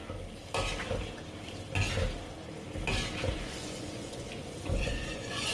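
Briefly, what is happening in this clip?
A spoon stirring and scraping in a pot of masala gravy made with coconut milk, which is sizzling as it cooks down.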